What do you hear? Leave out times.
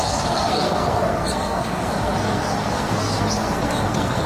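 Birds chirping in rapid high series over a steady low city hum.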